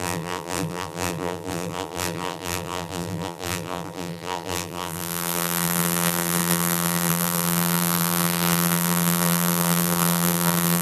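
A half-round file scraping through a drilled hole in maple to elongate it, in quick strokes about three a second. About four and a half seconds in, a random orbit sander starts and runs steadily and much louder, with a constant hum.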